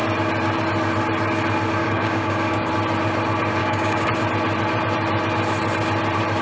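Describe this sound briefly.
Metal lathe running with a steady, unchanging hum while it machines a steel wheel nut, a countersink bit in the tailstock chuck cutting its face.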